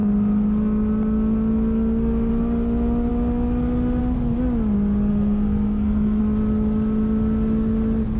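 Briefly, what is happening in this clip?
Honda S2000 track car's four-cylinder engine heard from inside the cabin.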